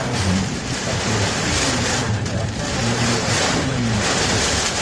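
Heavy wind-driven rain lashing a car's windshield and body in a severe thunderstorm, heard from inside the car: a loud, steady rush that swells and eases.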